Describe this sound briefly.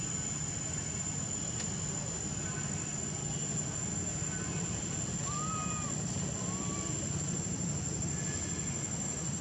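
Steady outdoor background hum with a constant high-pitched insect whine, and a few faint, short rise-and-fall coos from an infant macaque.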